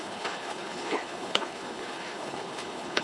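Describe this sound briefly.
A plastic craft stencil being shifted and pressed flat against paper on a tabletop by hand: a few light scattered taps and rustles.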